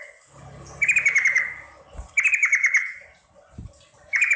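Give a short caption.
Yellow-vented bulbul (trucukan) calls from a bird-lure recording, presented as a female calling a male.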